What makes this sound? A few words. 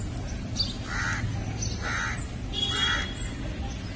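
crow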